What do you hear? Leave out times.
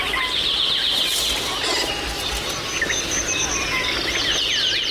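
Forest birdsong.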